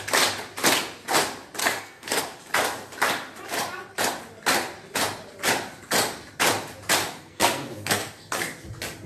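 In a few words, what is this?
hand clapping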